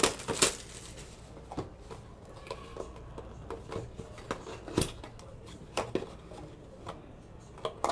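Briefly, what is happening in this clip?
Cardboard hobby box being opened and a hard plastic card case slid out and handled: scattered light clicks, taps and rustles.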